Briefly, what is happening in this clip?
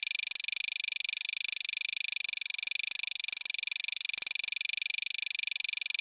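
Steady high-pitched hiss with faint steady whining tones, unchanging throughout.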